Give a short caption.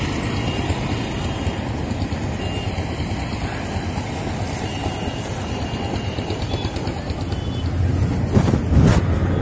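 Street traffic.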